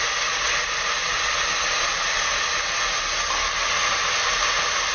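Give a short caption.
Beef pieces sizzling in hot oil in an aluminium pressure-cooker pot while a metal spoon stirs them, scraping and knocking against the pot a few times.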